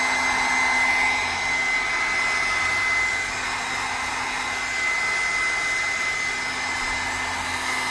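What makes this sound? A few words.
heat gun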